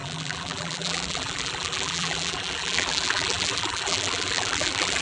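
Steady splashing of water from a pool fountain jet falling into a swimming pool, growing a little louder toward the end.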